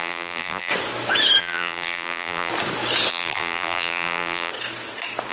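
A nearly four-week-old kitten gives one brief, high mew about a second in. A few sharp clicks sound later, the loudest near the end.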